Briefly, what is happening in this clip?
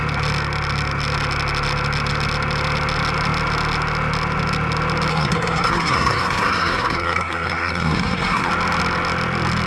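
Motorcycle engine running under way, with wind rushing over the microphone.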